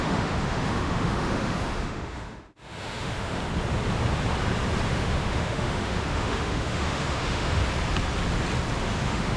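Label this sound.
sea waves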